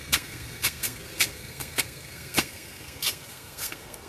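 Footsteps going down stone stairs: a sharp step about twice a second, over a low steady rumble.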